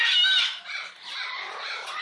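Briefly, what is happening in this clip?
Red-masked conure making squeaky, chattering calls mixed with short whistled notes.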